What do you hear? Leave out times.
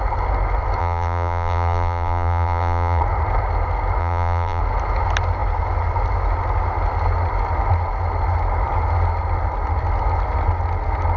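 Wind buffeting and tyre noise on wet pavement heard from a handlebar-mounted camera on a moving bicycle.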